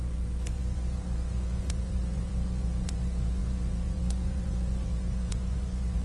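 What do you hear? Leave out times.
Steady electrical hum and hiss with faint clicks at fairly regular intervals, the noise floor of an old film transfer with no live sound.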